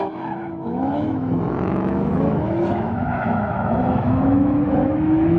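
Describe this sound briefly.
Drift cars' engines revved hard, the pitch sweeping up and down again and again, over tire squeal and skidding as the cars slide.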